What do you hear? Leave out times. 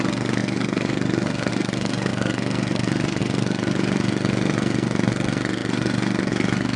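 Small engine of a riding lawn tractor modified for off-road 'romping', running steadily while it is driven, heard from the seat, with a few brief dips in its note.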